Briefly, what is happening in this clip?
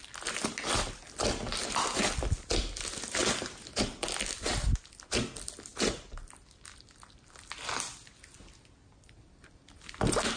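Hands squishing and kneading thick slime full of small foam beads, making a dense sticky crackling that comes in bouts with short pauses between.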